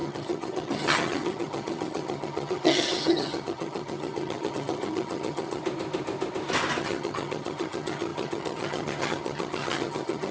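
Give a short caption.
CNY E960 computerized embroidery machine stitching at a steady fast pace, its needle bar and hoop drive running as one even mechanical hum.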